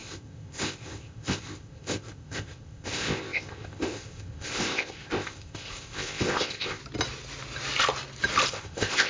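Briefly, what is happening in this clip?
Hands working slime: wet, sticky pops and clicks as a runny slime is poked and pulled.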